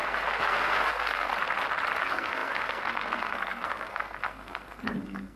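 A large crowd applauding, the clapping dying away over the last two seconds.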